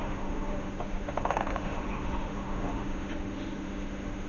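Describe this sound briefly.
Steady low hum over background noise.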